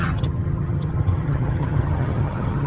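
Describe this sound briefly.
A vehicle engine idling with a steady low hum, with a few light clicks and rustles as wiring under the truck is handled.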